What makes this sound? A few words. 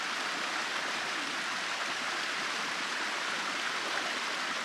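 stream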